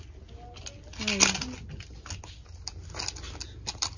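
Scattered small clicks and rattles of a plastic baby toy being handled; its battery is dead, so it plays no sound of its own. A woman says a short "hi" about a second in.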